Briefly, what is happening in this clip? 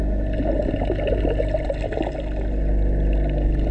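Muffled underwater sound picked up by a camera dunked below the surface on a pole: a loud, steady low rush of water moving around the housing.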